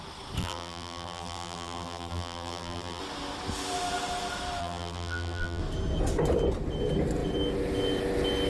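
A Class 172 Turbostar diesel multiple unit running into the platform, growing louder, then its passenger door being opened with the push button: a couple of loud clunks about six seconds in, followed by a steady run of high door beeps.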